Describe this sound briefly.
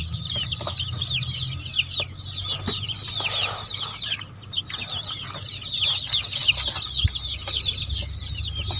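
A large flock of young country-breed (desi) chicks peeping constantly, many high, short chirps overlapping.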